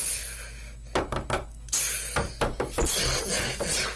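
Small plastic toy animal figures knocked, clattering and scraped along a wooden tabletop by hands, with a few sharp knocks between longer rubbing scrapes.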